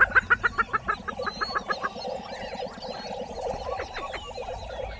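Lesser prairie chickens calling on a lek. A rapid run of sharp notes, about seven a second, slows and fades out by about two seconds in. Under it and after it runs a steady chorus of lower booming calls from several males.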